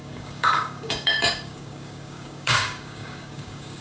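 Kitchen utensils and containers clinking and knocking against a glass bowl and a countertop as they are handled and set down. There are a couple of short clinks about half a second in, a quick cluster just after a second, and one louder knock with a brief ring near three seconds.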